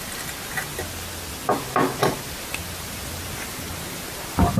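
Hands handling a leather card holder on a cutting mat: three quick knocks about two seconds in, and two more near the end.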